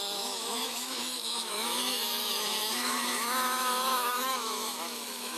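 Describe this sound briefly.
Several 1/5-scale petrol RC cars (Baja-type buggies and trucks) racing together, their small two-stroke engines buzzing and revving up and down in overlapping rising and falling whines.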